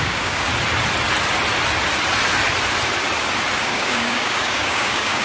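A steady, even rushing hiss with no distinct strikes or rhythm, like heavy rain.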